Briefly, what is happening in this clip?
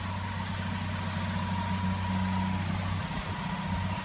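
Massey Ferguson 6290 tractor running with a Krone Comprima CF 155 XC baler-wrapper working behind it.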